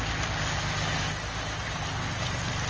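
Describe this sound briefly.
Lifted Ford Ranger pickup's engine running steadily under load as its tyres churn through a rocky creek crossing, with water splashing and rushing around the wheels.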